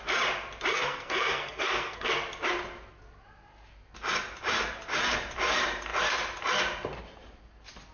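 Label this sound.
cordless drill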